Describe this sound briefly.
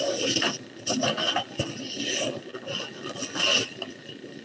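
Paper and small objects being handled on a desk: irregular rustling and scraping in short bursts, with a few light knocks.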